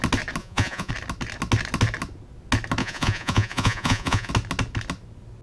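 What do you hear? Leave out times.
A stamp pad tapped again and again against a clear stamp to ink it: a fast patter of light taps.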